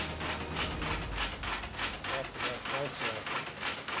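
Newman's 'Big Eureka' motor running, giving off a steady, even clicking at about six clicks a second.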